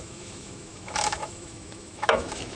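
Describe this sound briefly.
Irregular clicks, taps and knocks of a ratchet and plastic wiring connectors being worked at the engine control module of a Cummins ISB diesel engine while its electrical connectors are reconnected, with a faint steady high-pitched whine behind.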